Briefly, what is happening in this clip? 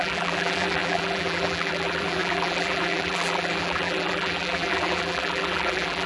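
Gorenje microwave oven running with its casing off: a steady electrical hum from the high-voltage transformer together with the cooling fan.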